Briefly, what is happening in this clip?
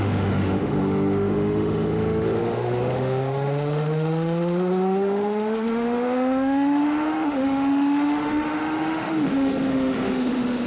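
Kawasaki ZX-10R's inline-four engine heard from on board.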